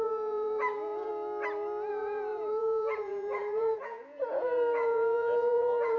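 Grey wolf howling: one long, level howl of about four seconds, then, after a short break, a second howl that starts about four and a half seconds in and stops shortly before the end.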